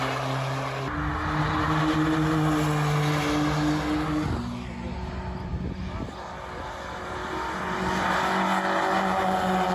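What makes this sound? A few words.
car engine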